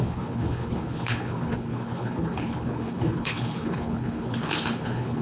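Hands working a plastic bottle of Clonex and its cap: a few scattered sharp plastic clicks, with a louder short rasp near the end, over a low steady hum.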